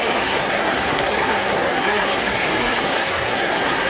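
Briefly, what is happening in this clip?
Intermodal freight train's container wagons rolling past at close range: a loud, steady rumble with a quick clatter of wheels over the rails and a faint high wheel squeal.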